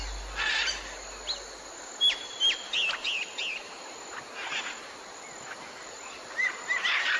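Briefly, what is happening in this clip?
Several birds calling over a faint outdoor background: short chirps, clear whistles and downward-sliding calls scattered throughout.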